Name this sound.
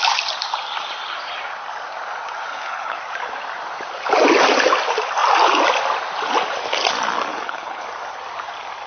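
fish splashing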